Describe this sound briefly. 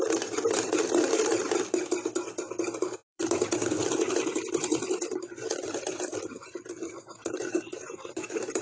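A wire whisk beating whipped-coffee mixture (instant coffee, sugar and warm water) by hand in a glass bowl: rapid, continuous clicking and scraping against the glass.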